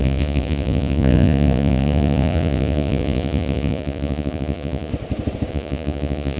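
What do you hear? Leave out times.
Four-stroke single-cylinder Honda trail bike engine running at low revs over a rough dirt trail.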